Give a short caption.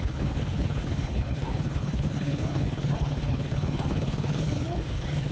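Small motorcycle engine running at a steady speed with a constant low hum and road rumble, ridden along a concrete farm road.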